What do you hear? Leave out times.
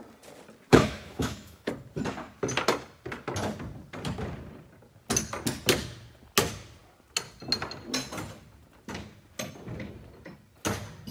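Irregular knocks, thunks and rattles of work on plywood concrete wall forms and their steel ties, with steps on gravel.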